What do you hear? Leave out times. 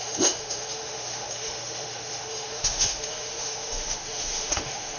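Handling noises: a few scattered knocks and rustles as the ice auger rig is stood up and moved about, over a steady low electrical hum.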